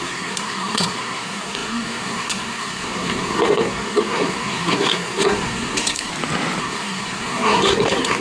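Scattered small metallic clicks and clinks of an RGV250 cassette transmission's gear shafts being worked by hand into the engine cases and meshed with the oil pump drive, with a louder cluster of clicks near the end.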